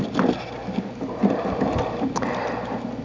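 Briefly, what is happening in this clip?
Wires and plastic crimp connectors of a dehumidifier's wiring harness handled by hand: light rustling with a few sharp clicks as the leads are gathered into a bundle.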